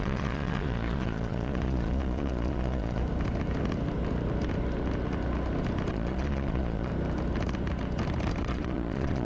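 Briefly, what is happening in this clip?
Moving vehicle: an engine running under steady rushing road and wind noise.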